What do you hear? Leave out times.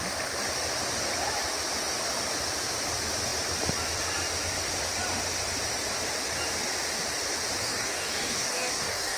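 Steady rush of water from a waterfall.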